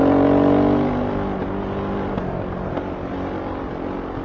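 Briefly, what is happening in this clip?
Kove 450 Rally's single-cylinder 450 cc engine running hard at speed on a gravel road, heard from on the bike.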